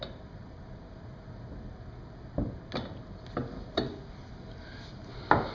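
Light knocks and clicks of wood and metal as a guitar neck in its wooden holder is handled on a small arbor press: a faint click near the start, then four knocks about half a second apart in the second half, and a sharper one shortly before the end.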